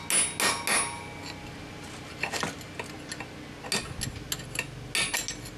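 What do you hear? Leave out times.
Hammer striking a screwdriver held against a universal-joint bearing cap on a driveshaft, driving the bearing cup out of the yoke.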